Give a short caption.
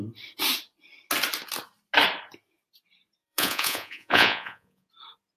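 A tarot deck being shuffled by hand before cards are drawn.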